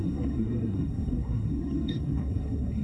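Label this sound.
pinpointer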